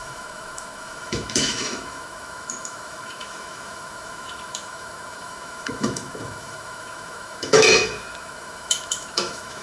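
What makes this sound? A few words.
cutlery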